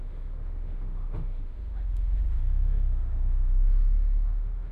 Standing on the corner of Queen Street and Albany Street
Devon, UK